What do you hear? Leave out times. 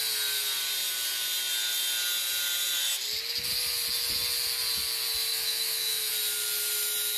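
Angle grinder with a flap disc grinding the cutting edge of a steel lawn mower blade to sharpen it. The motor whines steadily.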